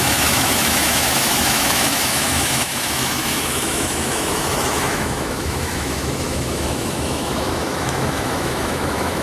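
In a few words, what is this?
waterfall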